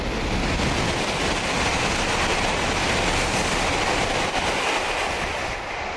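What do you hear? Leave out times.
Ten-car JR East Series E5 Shinkansen train passing through a station at speed without stopping.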